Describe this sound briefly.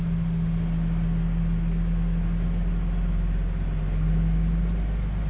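Cab interior of a MAN semi-truck on the move.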